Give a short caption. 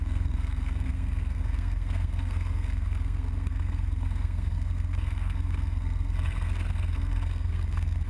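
Harley-Davidson Road Glide Custom's V-twin engine running steadily at highway cruising speed, mixed with constant wind and road noise on the moving bike.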